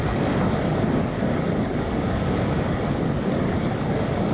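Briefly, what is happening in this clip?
Vehicle driving along a gravel road: a steady engine hum under continuous noise from the tyres on the gravel.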